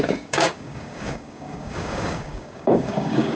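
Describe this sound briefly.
Glass and ceramic bowls being set down on a wooden countertop: a few sharp knocks.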